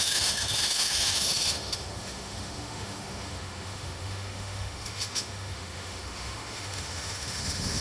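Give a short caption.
Tin wind-up toy running: its clockwork mechanism and tin cart wheels give a dense metallic whirring rattle on a concrete floor.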